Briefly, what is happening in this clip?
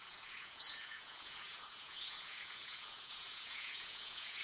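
A steady, high insect drone.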